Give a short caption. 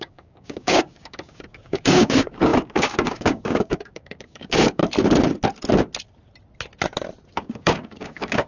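Metal parts of a scrap microwave oven clinking, knocking and scraping as it is dismantled by hand and its transformer and magnetron are pulled out.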